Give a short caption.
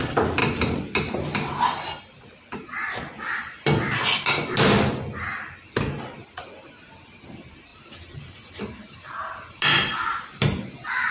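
A metal utensil mashing and stirring potatoes in a pot, scraping and knocking against the pot in irregular strokes, with a few sharper knocks.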